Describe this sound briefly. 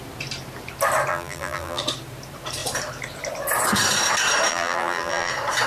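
Irregular light clicks and clattering of small hard objects.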